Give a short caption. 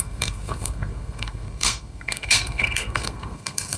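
Photocards being handled in plastic sleeves and paper wrapping: crinkling and rustling of plastic film and paper, with many sharp clicks and taps.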